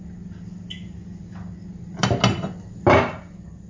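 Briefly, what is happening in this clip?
Kitchen clatter of a crepe pan and utensils on a gas hob.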